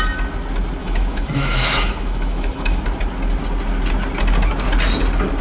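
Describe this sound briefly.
Small narrow-gauge diesel shunting locomotive running slowly under a steady low engine drone.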